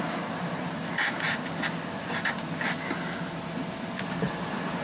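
Felt-tip marker (a Vis-à-Vis) writing letters on graph paper over a clipboard: a faint string of short, separate pen strokes, the strongest just over a second in.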